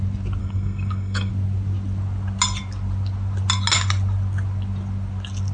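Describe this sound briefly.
Close-up eating sounds: chewing with small mouth clicks.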